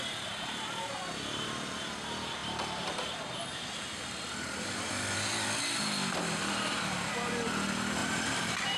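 Busy street noise: motorcycle and vehicle engines running among a crowd's voices. An engine hum wavers in the second half, and there is one sharp click about six seconds in.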